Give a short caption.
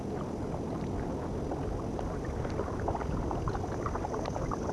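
Kayak paddle strokes in calm water: soft splashes and scattered drips. A faint, steady high insect drone sits behind them.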